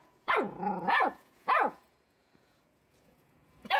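Dog barking: a quick string of four sharp barks, a pause of about two seconds, then another bark near the end.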